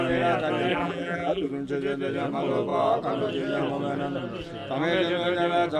4GGG+6G Leh - Leh - Ladak - Inde
Leh - Ladak - Inde
Monastère Spitukh Gonpah - avec une vue imprenable sur l'aéroport de Leh.
Ambiance et cérémonie
Fostex FR2 + AudioTechnica AT825
Ladakh, India, 18 May 2008